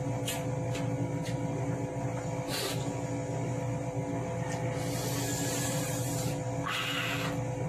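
A man huffing and blowing out hissing breaths through pursed lips, with a sniff and a few soft clicks, as his mouth burns from very spicy instant noodles. A steady hum runs underneath.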